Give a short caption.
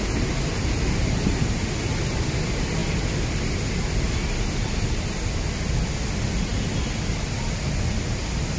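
Public park fountain: water jets and a cascade spilling into the basin, a steady rush and splash of water.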